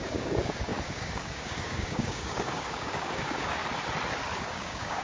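Rough storm surf breaking and washing up over a pebble beach, a steady loud rush of foaming water, with wind rumbling on the microphone.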